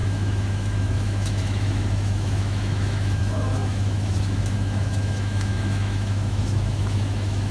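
Steady low hum, with a faint thin high whine held above it.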